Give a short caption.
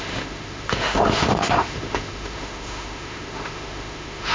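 Pages of a large glossy photobook being turned by hand: short paper rustles and flaps.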